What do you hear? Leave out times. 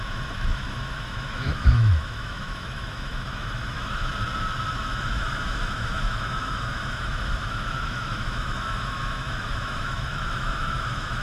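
Steady in-flight noise inside the cockpit of an ASK 14 motor glider: a low rumble with a rushing hiss of air over the canopy.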